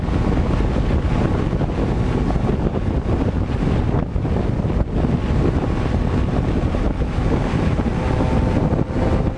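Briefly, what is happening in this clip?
Wind buffeting the microphone of a helmet-mounted camera on a moving motorcycle, a steady heavy rush that covers the engine almost entirely.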